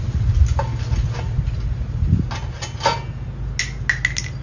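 Light clicks and taps of a throttle cable and marker handled against a thin sheet-metal exhaust shield. A quick cluster of three comes near the end, over a steady low hum.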